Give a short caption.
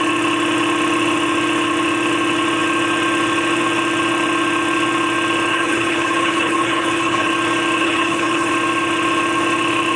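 Campbell Hausfeld 60-gallon air compressor, its 230-volt single-phase electric motor driving a twin-piston pump, running steadily without a break as it pumps up tank pressure.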